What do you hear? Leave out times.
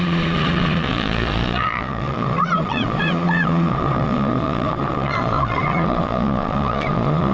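Jet ski engine running at speed, with a low drone that rises and falls in pitch as the throttle changes, over rushing spray and wind. The riders' voices call out now and then.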